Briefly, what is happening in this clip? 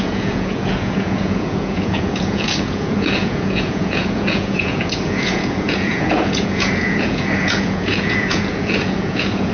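Close-up biting and chewing of a crisp cucumber slice.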